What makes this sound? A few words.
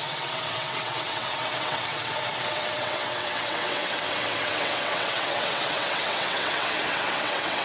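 freight train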